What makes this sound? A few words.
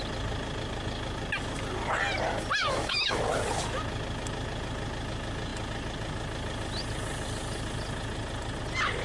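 cheetah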